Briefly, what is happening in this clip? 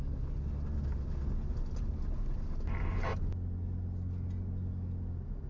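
Truck engine running with a steady low drone.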